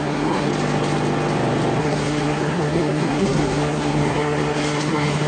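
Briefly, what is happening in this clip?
Concrete-casting machinery running with a steady, loud motor drone and hum.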